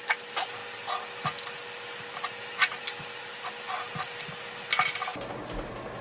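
Pencil scratching on paper in short strokes along a card used as a straight edge, with light taps and rustles as the card is moved about.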